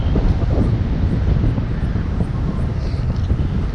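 Wind buffeting the camera's microphone in flight under a tandem paraglider: a loud, steady low rumble.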